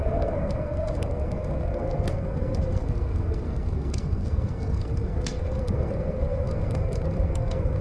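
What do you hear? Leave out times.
Campfire crackling with frequent sharp pops, under a howling wind whose whistling pitch wavers slowly up and down over a steady low rush.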